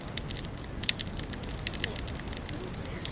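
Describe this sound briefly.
Wood fire of split logs crackling, with irregular sharp pops and snaps.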